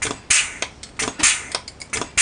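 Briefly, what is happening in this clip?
Aluminium sheet-metal parts clinking against each other and against a bench-mounted pneumatic C-frame tool.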